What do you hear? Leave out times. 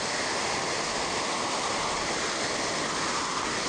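Waterfall cascading down a rock face.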